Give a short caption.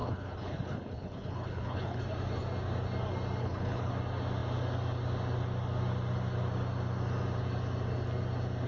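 Union Pacific passenger cars rolling slowly past on the rails.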